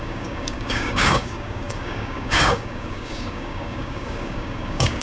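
Two short, sharp breath noises, puffs or sniffs, about a second and a half apart, the loudest sounds here. A couple of small clicks follow near the end, from handling the small plastic shock pistons and tool.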